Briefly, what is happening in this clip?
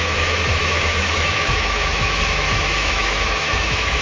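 Gas stove burner running with a steady roar and hiss under a pot of frying masala.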